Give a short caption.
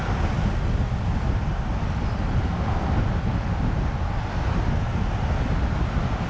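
Car driving along with a steady low rumble of road noise and wind buffeting the microphone.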